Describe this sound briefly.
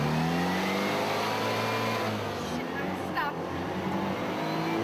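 Citroën 2CV's air-cooled flat-twin engine revving while the car is stuck in mud.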